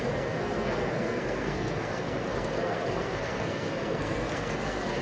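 Steady exhibition-hall hubbub with a model train running on a layout: an even rumble with no single event standing out.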